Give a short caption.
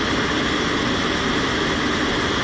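Steady in-flight noise of an aircraft's engines and rushing air, heard from inside the cockpit during descent.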